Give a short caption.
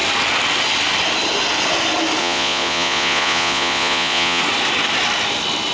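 Pressure washer spraying water onto a car's sand-covered bodywork: a steady hiss of spray over the running pump.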